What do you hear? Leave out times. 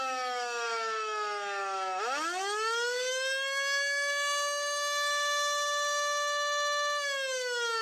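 Federal Signal Model 2 electromechanical fire/alert siren sounding an attack signal, a rising and falling wail.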